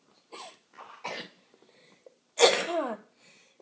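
A person stifling laughter: short muffled bursts of breath, three of them, the loudest about two-thirds of the way in.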